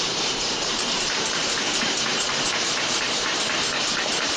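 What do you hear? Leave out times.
Paper cup sleeve folding and gluing machine running: a steady mechanical noise with a fast, regular clicking.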